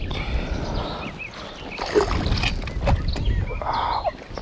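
Water splashing and swirling as a hooked chub thrashes at the surface on a fly line. Scattered short splashes and clicks sit over a low wind rumble on the microphone.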